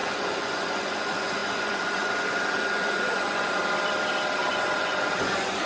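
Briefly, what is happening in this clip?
Rear-loading garbage compactor truck running steadily while its hydraulic packer blade cycles through the hopper.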